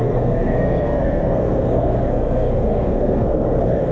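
Steady low rumble of the background noise in a crowded exhibition hall, with a faint steady hum.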